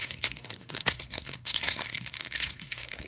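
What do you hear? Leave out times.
Crinkling of a Whoppers candy pack's plastic wrapper as fingers squeeze and pinch the candy balls out of it, on and off, with short lulls.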